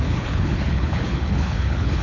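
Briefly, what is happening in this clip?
Freight cars of a slow-moving CSX mixed freight train rolling past on the rails: a steady low rumble with wheel clatter.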